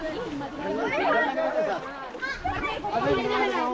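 Voices talking and chattering, with no other sound standing out.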